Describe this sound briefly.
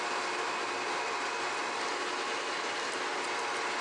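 Electric food dehydrator running, its fan giving a steady rush of air with a faint hum.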